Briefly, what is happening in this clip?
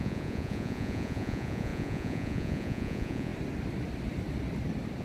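Steady wash of ocean surf breaking on a sandy beach, mixed with wind rumbling on the microphone.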